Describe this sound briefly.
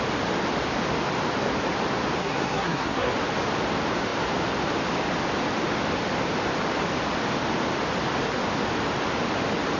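Steady, loud rush of a stream's white water pouring down a rocky waterfall.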